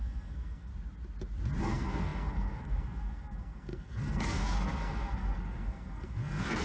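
Audi RS7 Performance's twin-turbo V8 running at a raised idle just after starting, blipped three times while stationary, each rev climbing and dropping back in pitch.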